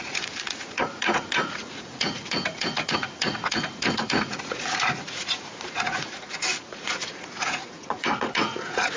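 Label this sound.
hammer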